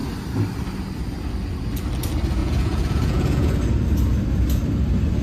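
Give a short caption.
CC 201 diesel-electric locomotive running as it pulls away, its engine a heavy low rumble.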